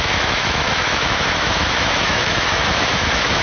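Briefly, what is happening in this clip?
Long hanging strings of Chinese firecrackers going off, a dense unbroken rattle of rapid bangs and cracks that holds steady and loud throughout.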